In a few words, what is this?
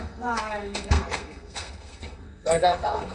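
basketball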